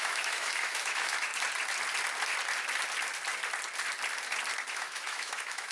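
Audience applauding with dense, irregular clapping that slowly dies down.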